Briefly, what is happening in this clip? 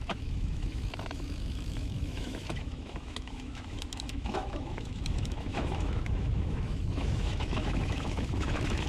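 Mountain bike (2018 Intense Carbine 29er) riding a dirt and rock trail: a continuous low rumble of tyres and wind on the action camera's microphone, with scattered sharp clicks and rattles from the bike and stones.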